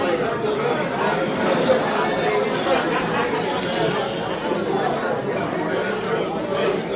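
Several people talking at once in overlapping chatter, with no single voice standing out.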